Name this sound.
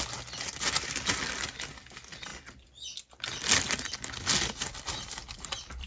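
plastic bag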